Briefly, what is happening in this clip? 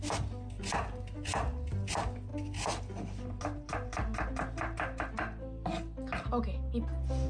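Chef's knife chopping peeled yellow cucumber on a wooden cutting board.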